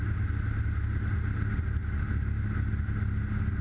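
Turbocharged Subaru EA81 engine driving a three-blade Warp Drive propeller on a Dragonfly Mk II light aircraft, a steady drone heard inside the cockpit.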